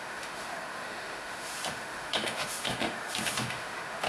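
Computer keyboard keys being typed: a short run of irregular keystroke clicks starting a little before halfway through, as a short word is typed.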